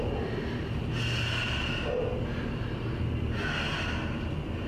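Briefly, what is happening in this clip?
A woman breathing hard with the effort of kettlebell goblet squats.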